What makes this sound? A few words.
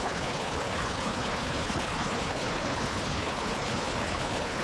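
flowing water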